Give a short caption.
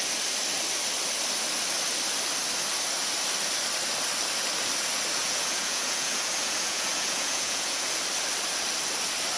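Shallow rocky stream rushing and splashing over stones, a steady even rush with a constant high hiss on top.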